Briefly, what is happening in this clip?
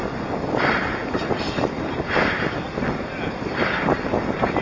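Mountain bike riding over a rough dirt track, heard through a helmet camera: tyres on gravel and dirt, frequent knocks and rattles from the bike over bumps, with wind buffeting the microphone.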